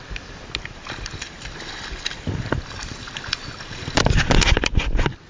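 Steady wind and water noise while a bluefish is being reeled in. About three and a half seconds in, a burst of loud knocks and scrapes lasts about a second, with the sleeve right at the microphone.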